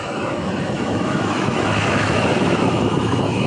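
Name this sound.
backhoe loader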